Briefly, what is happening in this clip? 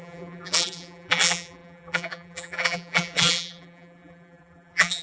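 First, metal clicks and clinks as a wrench tightens the nuts on a threaded steel spindle.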